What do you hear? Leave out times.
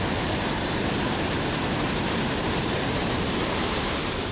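Surf washing up the beach.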